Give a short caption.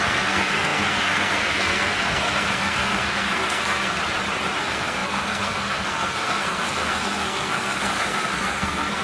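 H0-scale model trains running close past on the layout track.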